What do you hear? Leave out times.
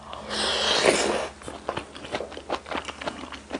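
Close-miked eating sounds: wet chewing, lip smacks and mouth clicks.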